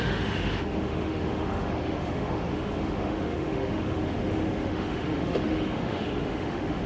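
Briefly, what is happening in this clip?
Ferry engine running steadily with a constant low rumble and rush of water and wind as the boat pulls away from the pier.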